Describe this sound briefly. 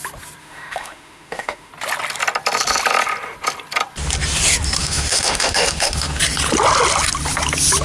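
A hooked carp being played close to the bank: water splashing and churning at the surface, with rod and handling noise.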